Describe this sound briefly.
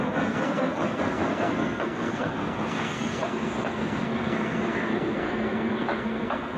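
Steam tank locomotive hauling passenger coaches away, with steam hissing from around the cylinders and a few wheel clicks over rail joints.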